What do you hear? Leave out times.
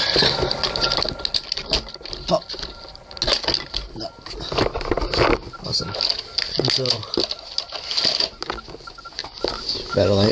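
Irregular clicks and rattles of hard plastic RC car parts being handled and fitted by hand, mixed with handling noise from a hand-held camera.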